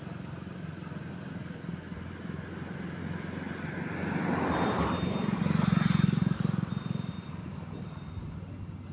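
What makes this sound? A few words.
engine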